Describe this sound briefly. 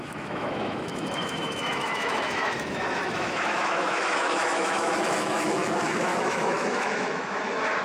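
Loud jet noise from a Mitsubishi F-2 fighter's single F110 afterburning turbofan as the jet maneuvers overhead, the tone sweeping slowly up and down as it passes.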